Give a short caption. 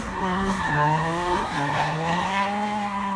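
Drift car sliding through a long continuous skid.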